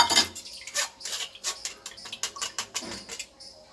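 Metal spoon scraping and clicking against a stainless steel mesh strainer as wet ground coriander-chilli paste is pressed through it: a string of short, irregular scrapes, the loudest right at the start.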